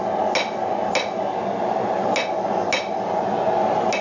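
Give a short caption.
Blacksmith's hammer striking hot wrought iron on an anvil.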